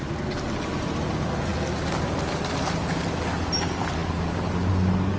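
A vehicle engine running nearby, a steady low hum that grows louder about four and a half seconds in, over scattered light ticks and drips.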